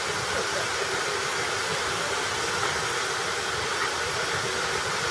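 Stationary Stanier Class 5MT 'Black 5' steam locomotive letting off steam, a steady hiss that does not change.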